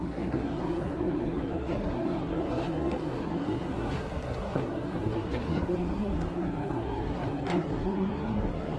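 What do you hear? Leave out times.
Small fishing boat's motor running steadily with a constant hum under a wash of water and wind noise, with a few sharp clicks scattered through.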